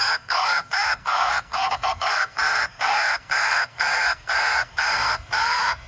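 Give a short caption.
White-breasted waterhen (kurowak) calling.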